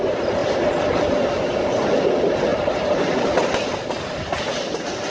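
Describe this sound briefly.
Electric suburban train running at speed, heard from an open window: steady wind and wheel noise with clicking over rail joints and a steady hum.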